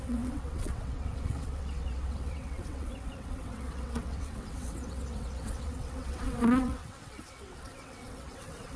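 Swarm of honeybees buzzing in a steady hum around open hive boxes as frames of bees are lifted out. About six and a half seconds in, a single bee buzzes briefly and loudly close by.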